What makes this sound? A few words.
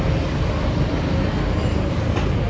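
machine hum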